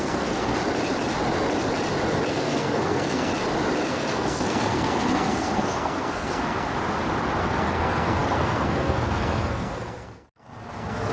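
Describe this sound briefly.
Trains passing through a station, with two brief drop-outs where the recording is cut. First a Metro-North M8 electric train runs through.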